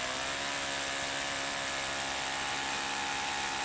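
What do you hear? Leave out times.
OS FS-30 Surpass single-cylinder four-stroke glow engine.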